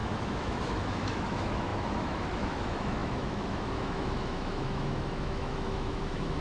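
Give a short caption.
City street traffic: a steady low rumble of passing vehicles with tyre hiss on wet roads.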